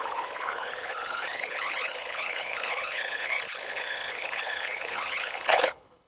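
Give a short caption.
A cassette deck's mechanical key clicks down and the tape winds at high speed in cue (rewind), giving a hissy, high, rising whine with a chirping, warbling run of sped-up recording.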